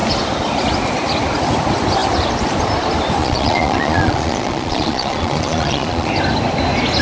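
Swallows giving scattered short, high twittering chirps as they hawk low over the water, over a steady background hiss.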